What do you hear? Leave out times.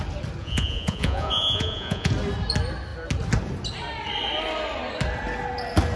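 Indoor volleyball play in a large gym hall: sneakers squeak on the hardwood floor again and again, the ball thuds off hands and the floor, and players call out to each other.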